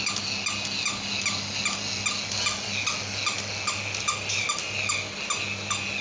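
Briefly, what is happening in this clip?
Battery-operated toy dog's small electric motor running steadily.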